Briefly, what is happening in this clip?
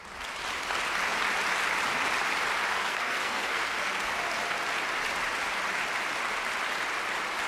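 Concert audience applauding.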